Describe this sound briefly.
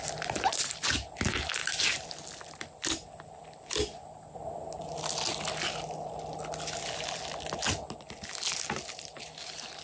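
Glossy slime squished, pressed and pulled by hand, giving irregular wet crackles and sharp popping clicks.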